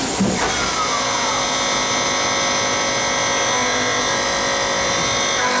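CNC turning centre's live (driven) milling tool cutting a bar held in the lathe spindle: a steady machining whine made of several held tones over the noise of cutting. A short knock and a falling tone come about half a second in, and the tones shift slightly near the end.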